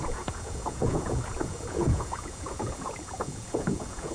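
Wind on the microphone and water lapping at a small fishing boat, with irregular small knocks and splashes from hands reaching into the boat's bait well for a minnow.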